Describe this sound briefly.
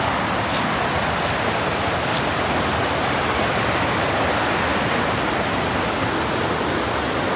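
Rushing water of a creek's rapids pouring over rocks.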